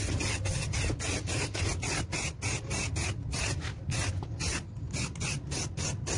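Aerosol can of Cosmos clear lacquer spraying in short, repeated hisses, about four a second, as it is swept back and forth coating a painted panel.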